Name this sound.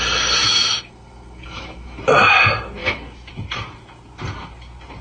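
human voice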